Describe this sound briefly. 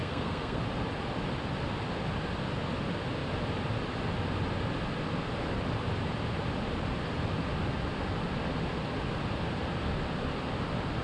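Steady outdoor background noise, a constant hiss and low rumble with no distinct events.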